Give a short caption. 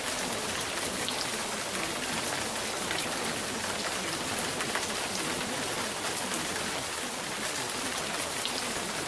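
Steady rain: an even hiss with scattered small drop ticks, holding at one level throughout.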